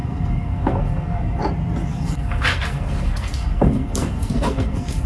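Small plastic toy figures and Kinder Joy egg capsules being handled on a tabletop: a few light clicks and taps, with one sharper knock about three and a half seconds in.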